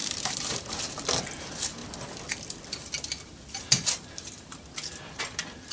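Copper windings being pried and pulled out of an electric motor's steel stator with channel-lock pliers: irregular crinkling and scraping of the wire with scattered clicks and taps of metal, and a sharper snap about three and a half seconds in.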